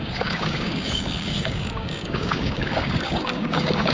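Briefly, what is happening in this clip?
A hooked fish thrashing and splashing at the water's surface beside a fishing kayak, in a run of short sharp splashes, with wind buffeting the microphone.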